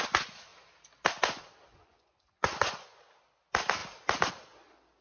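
Pistol shots fired in quick pairs, about four pairs roughly a second apart, each crack trailing off in a short echo.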